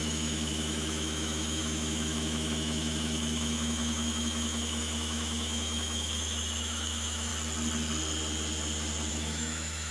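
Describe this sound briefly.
Dual-action polisher running steadily with a microfiber cutting disc, buffing a plastic headlight lens with polishing compound: a steady motor hum with a high whine.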